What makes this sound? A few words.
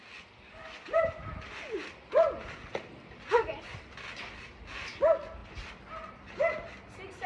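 dog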